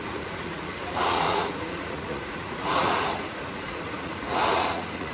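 Breathy 'shhh' whooshes made with the mouth, imitating the pansystolic murmur of mitral regurgitation: three half-second whooshes about one and a half seconds apart, each filling the whole of systole.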